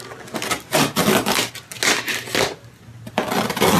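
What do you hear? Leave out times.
A cardboard shipping parcel being handled: irregular taps, clicks and scraping rustles in short clusters.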